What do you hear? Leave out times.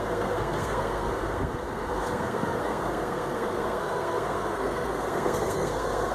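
Steady mechanical hum, like a small motor running, unbroken throughout.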